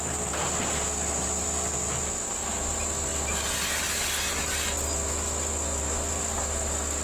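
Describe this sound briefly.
Link-Belt 160X tracked excavator running steadily as its bucket and thumb tear apart a wood-frame house, with wood and debris cracking and crashing.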